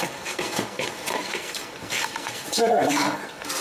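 A hand mixing flour in a stainless steel bowl: fingers scraping and pressing the flour against the steel, with many small clicks and rubs. A brief voice cuts in about three seconds in.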